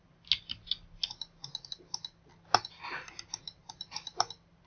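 A rapid, irregular series of clicks from a computer keyboard and mouse, stopping shortly before the end.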